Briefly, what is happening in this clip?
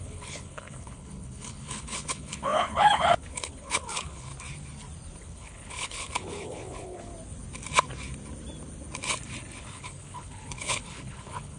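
Kitchen knife chopping a lemongrass stalk on a wooden chopping board: sharp knocks at uneven intervals.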